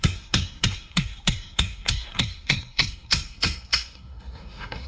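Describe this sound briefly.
Hammer blows on a stone wall panel being demolished.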